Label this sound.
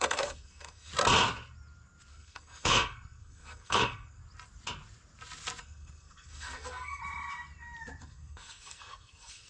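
blows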